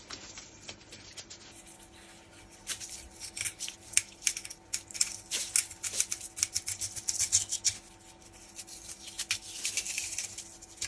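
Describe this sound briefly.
Kitchen knife filleting a whole mulloway on a plastic cutting board: irregular scraping and crackling strokes as the blade slices through the scaly skin and flesh, with sharp clicks where it meets bone or taps the board. A faint steady hum runs underneath.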